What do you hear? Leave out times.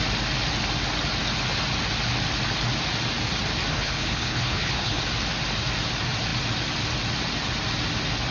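Food deep-frying in a wok of hot oil: a steady, rain-like sizzle of bubbling oil over a steady low rumble.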